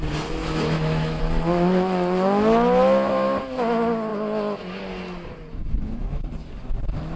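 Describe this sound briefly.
Racing engines of several small race cars revving hard and easing off, the pitch climbing and falling with each acceleration and lift.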